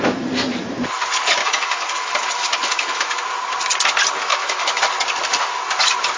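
Electric rotary buffer polishing car paint: a steady high motor whine with a dense crackle of light ticks from the pad. It sets in abruptly about a second in, after a lower rumble.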